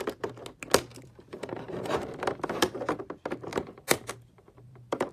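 Clear plastic packaging crinkling and rustling as it is handled, with sharp clicks of model kit cutters snipping the thin plastic ties that hold an action figure in its tray. The two loudest snips come about a second in and about four seconds in.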